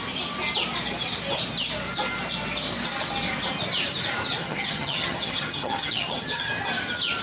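Chicks peeping: a steady run of short, high, falling chirps, about three a second.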